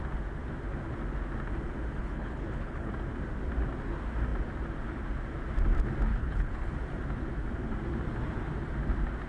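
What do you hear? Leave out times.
Steady low rumble of a Quest velomobile rolling on a wet road, heard from inside its shell.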